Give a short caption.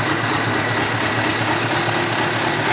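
Scania R580's V8 diesel engine idling steadily.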